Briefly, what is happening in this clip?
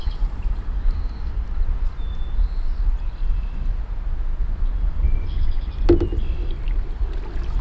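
Wind buffeting the microphone with a gusty low rumble, over faint water sounds around a kayak.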